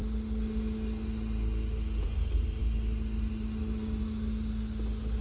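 Original Prusa i3 MK3S 3D printer printing: its X and Y axis stepper motors give a steady humming tone as the print head moves, with a low rumble underneath. The tone shifts slightly about two seconds in.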